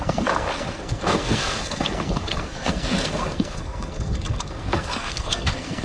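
Wind buffeting the microphone and water lapping against a bass boat's hull, with scattered short clicks, knocks and splashes throughout.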